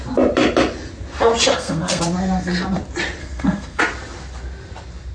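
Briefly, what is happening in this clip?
Scattered sharp clicks and knocks of a knife against a floured metal baking tray as risen dough is cut and portioned by hand, with a few quiet murmured voices between them.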